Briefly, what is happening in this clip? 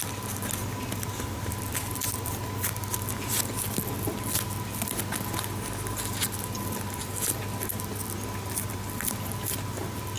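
Foil gum wrapper being folded and creased between fingers: irregular crinkles and sharp little ticks, over a faint steady hum.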